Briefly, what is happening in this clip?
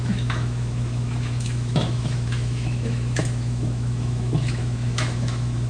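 Eating sounds: irregular small clicks and taps of forks on plates and of chewing, over a steady low hum.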